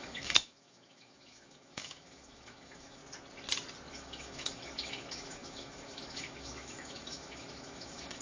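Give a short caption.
Kitchen tap running in a thin stream onto a wooden cutting board, with scattered sharp clicks and snips of kitchen shears cutting through swimming crab shell.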